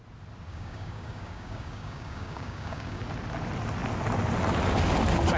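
Low background rumble and hum fading in from silence and growing steadily louder, with a brief faint voice near the end.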